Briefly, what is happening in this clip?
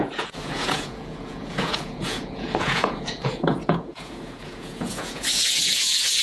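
Bread dough being cut with a plastic dough scraper and handled on a floured wooden board: a string of soft taps and light knocks.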